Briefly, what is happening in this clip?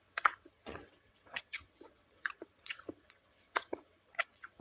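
Close-up chewing of crispy fried chicken feet, with irregular crunches and mouth clicks.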